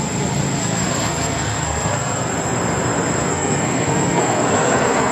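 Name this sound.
insects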